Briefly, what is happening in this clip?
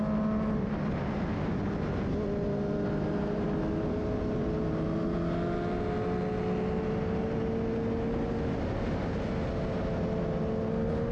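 Suzuki GSX-S 750's inline-four engine pulling hard, with wind rushing over the onboard microphone. The engine note climbs steadily as the bike accelerates.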